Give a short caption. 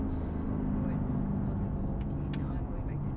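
Aston Martin DB11's 4.0-litre twin-turbo V8, heard from inside the cabin while driving.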